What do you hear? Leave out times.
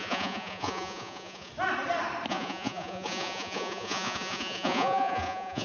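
Badminton rally.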